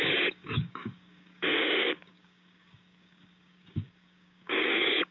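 Barn owlets in a nest box giving three harsh hissing calls, each about half a second long, with a few soft knocks from movement in between. A steady low hum runs underneath.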